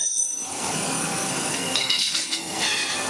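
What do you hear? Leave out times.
Steady workshop machinery noise with metal clinks from tools on the crusher.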